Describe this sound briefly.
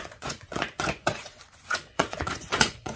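A deck of oracle cards shuffled by hand: irregular papery flicks and slaps of the cards against one another.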